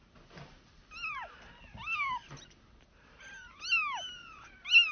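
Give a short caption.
Several young kittens crying, a stream of short, high meows that rise and fall in pitch. They come in bouts, often overlapping, with brief lulls between. These are the cries that can draw a feral mother cat back to her litter.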